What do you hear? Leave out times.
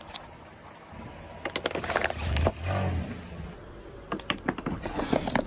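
Plastic soda bottles cracking and crunching as a car tyre rolls over them, in two bouts of sharp crackles.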